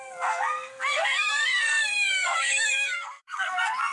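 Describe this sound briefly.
Animal calls from a string of different recordings cut one after another. First come pitched cries over a held tone.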